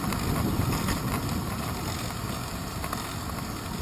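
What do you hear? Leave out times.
Bicycle rattling and creaking as it rolls over a paved path, carried through a handlebar-mounted GoPro Hero 2, with wind rumbling on the microphone.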